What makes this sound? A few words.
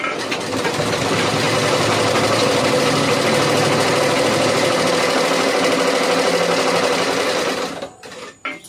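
sewing machine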